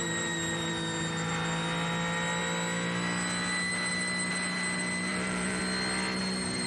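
Ferrari 499P Hypercar's twin-turbo V6 heard from inside the car, held at steady high revs with a constant note. A high-pitched whine runs over it.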